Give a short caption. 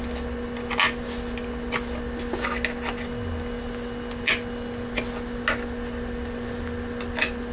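Pine boards handled and set down on a wooden workbench.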